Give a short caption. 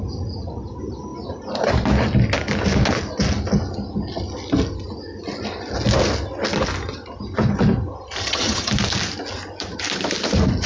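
Kitchen knife cutting through the rind of a ripe jackfruit: irregular sharp clicks and crackles as the blade works through the fruit.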